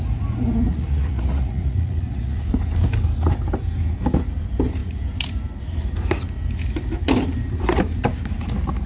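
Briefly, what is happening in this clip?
Cardboard toy box and plastic packaging being handled as a toy RC car is unboxed.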